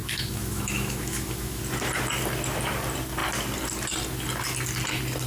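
A person chewing a mouthful of cheesy macaroni close to the microphone: soft, wet mouth clicks and squishes scattered throughout, over a steady low hum.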